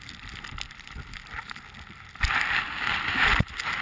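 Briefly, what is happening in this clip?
Handling noise from an action camera moved about in snow: irregular rustling and scraping against the housing.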